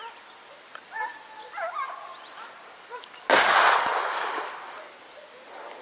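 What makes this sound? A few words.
shotgun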